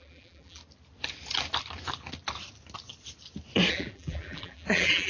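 A dog chewing and mouthing, with many quick small clicks, then two louder scuffling bursts about three and a half and four and a half seconds in as a basket muzzle is handled at its nose.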